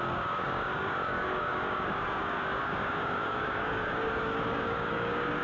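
Dirt late model sportsman race car's V8 engine at full throttle, heard loud from inside the cockpit. Its pitch climbs slowly as the car accelerates down the straight, then drops near the end as the driver lifts.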